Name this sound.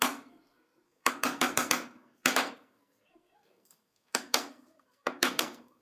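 chisel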